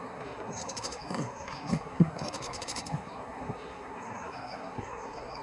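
European goldfinches feeding on a wooden tray of seed: soft knocks of pecking and hopping on the seed, with brief high rattling twitters and short falling chirps.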